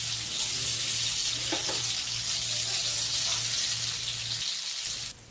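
Stuffed squid shallow-frying in oil in a nonstick pan on a low flame: a steady sizzle, with a light spatula tap about one and a half seconds in. The sizzle cuts off suddenly near the end.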